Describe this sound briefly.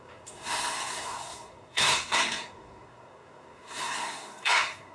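Small plastic helicopter with a rubber-band-driven propeller, handled in the hands.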